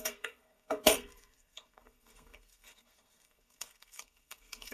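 A strip of Velcro being pulled and cut with scissors: two short, loud, noisy rips about a second apart, then faint clicks and rustling as it is handled.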